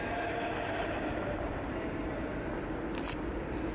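Steady indoor room noise, with a single sharp click a little past three seconds in.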